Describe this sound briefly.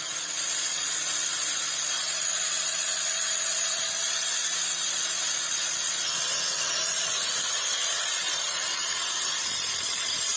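A small electric motor-driven tool running steadily, in edited stretches.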